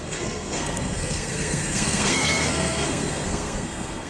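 Street traffic noise: a motor vehicle running and passing, swelling a little past halfway over a low steady hum.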